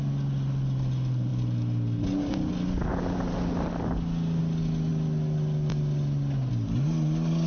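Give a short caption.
Nissan 240SX S14's engine heard from inside the cabin, its revs rising and falling slowly as the car is driven around the track.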